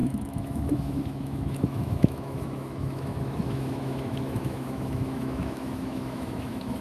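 Wind buffeting the microphone and tyre rumble while riding a bicycle, over a steady low hum, with a couple of sharp knocks about two seconds in.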